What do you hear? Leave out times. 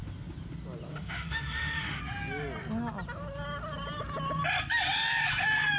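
Roosters crowing.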